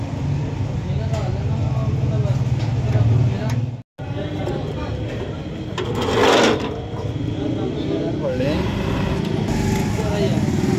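Repair-shop background: a steady low hum with voices behind it, broken by a sudden cut, then the same kind of busy background with one short loud burst of noise about six and a half seconds in.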